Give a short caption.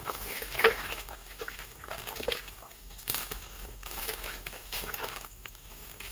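Footsteps crunching through dry leaf litter and brushing past undergrowth: an irregular stream of crackles, snaps and rustles.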